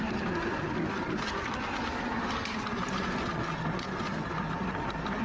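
Traxxas TRX-4 RC crawler's electric motor and geared drivetrain whining steadily under load as the truck crawls over loose rock, with scattered clicks and crunches of stones shifting under the tyres and a louder knock about a second in.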